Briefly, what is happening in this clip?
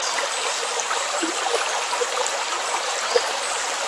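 Shallow rocky stream running over stones, a steady babbling rush with occasional louder plinks and small splashes scattered through it.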